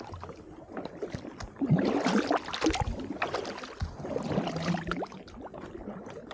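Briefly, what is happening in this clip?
Kayak paddles stroking through slushy, ice-strewn sea water.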